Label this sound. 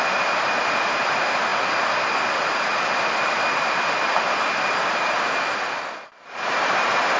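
stream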